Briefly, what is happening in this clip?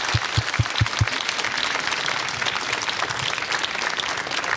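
Audience applauding.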